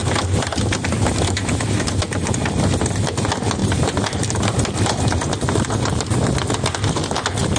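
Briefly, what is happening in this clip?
Fishing boat under way at speed: a steady motor drone under the continual slap and splash of the hull on the water, with wind buffeting the microphone.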